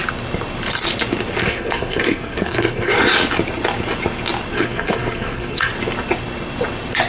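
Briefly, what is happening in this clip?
Hard corn taco shell being bitten and chewed, with irregular sharp crunches coming in quick clusters.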